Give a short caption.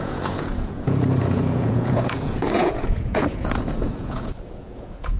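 Skateboard on concrete: urethane wheels rolling, with sharp cracks of the deck popping and landing scattered through.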